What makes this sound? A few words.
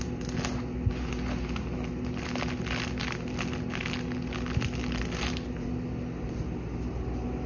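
fingernail tapping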